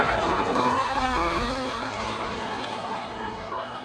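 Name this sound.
model aircraft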